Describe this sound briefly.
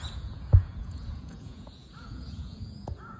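Crows cawing now and then over frequent high chirps of small birds, with a low rumble on the microphone.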